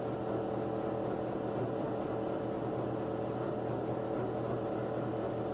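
LG front-loading washing machine running with a steady hum of several pitches held together. The noise comes from the shipping bolts left in the back, which keep the drum locked to the cabinet.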